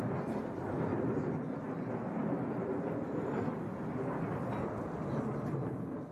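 Loud, steady rumble of an F/A-18 fighter jet's engines during a fly-by, fading out near the end.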